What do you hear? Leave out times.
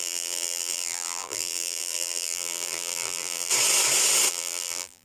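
Hand blender's chopper attachment running as it minces fresh dill.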